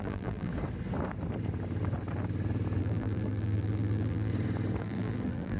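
Motorcycle engine running at a steady note, with wind buffeting the microphone. The engine note falls away about five and a half seconds in.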